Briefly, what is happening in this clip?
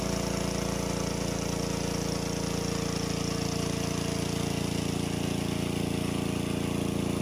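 Engine-driven water pump running steadily as it pumps water out of the pool, with two abrupt shifts in its tone.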